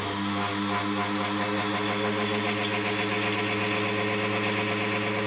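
Panasonic juicer/blender motor running steadily, grinding thick boiled chana dal into a paste with no water added. A loud, even motor hum with a strong low tone.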